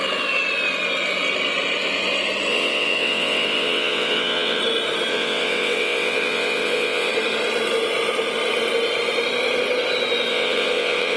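Drive motor and gearbox of a radio-controlled Volvo A45G articulated dump truck model whining steadily as it drives, the high whine dipping about half a second in and climbing back as its speed changes.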